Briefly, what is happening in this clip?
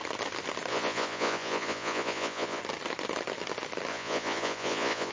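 Steady, dense crackling patter of many fine ticks, like rain on leaves. No chainsaw engine is running.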